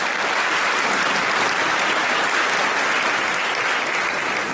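Crowd applauding, a steady dense clapping that fades out near the end.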